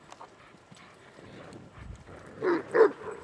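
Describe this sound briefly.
Irish wolfhounds at play.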